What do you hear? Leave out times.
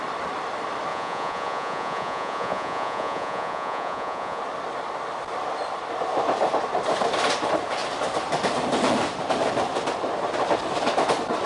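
Passenger train running at speed, heard from an open coach doorway.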